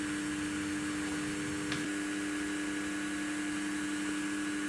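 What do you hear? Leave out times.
Electric rotary tool spinning a thin drill-bit shaft at about 27,500 rpm: a steady motor hum and whine made of several constant tones over a hiss. It starts abruptly and holds steady.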